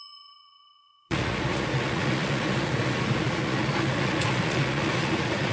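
The ringing tail of a bell-like ding dies away. After a moment of silence a steady mechanical hum with an even rushing noise sets in, the room sound inside a travel trailer, with a couple of faint clicks over it.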